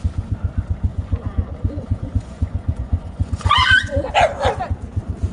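Small step-through motorbike engine idling with a steady, rapid low putter. A short, high-pitched wavering cry cuts in about three and a half seconds in.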